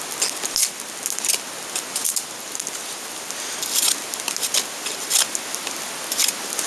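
A handmade bushcraft knife cutting and splitting a piece of wood: a string of irregular, crisp cuts and cracks of the blade biting into the wood.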